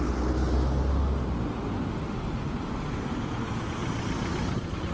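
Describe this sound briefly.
Single-deck diesel buses running in town street traffic: a low engine hum with tyre and traffic noise. The sound changes abruptly several times.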